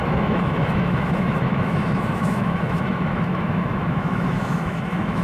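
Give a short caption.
Steam-hauled special train with locomotives 35 1097 and 03 2155 rolling away into the distance, a steady low rumble that slowly fades.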